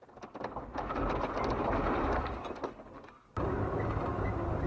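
Tyres rolling backwards over loose gravel: a rough crunching hiss with small stone clicks that fades out. About three and a half seconds in, a sudden cut to the Ranchero pickup's engine running steadily, heard from inside the cab on a paved street.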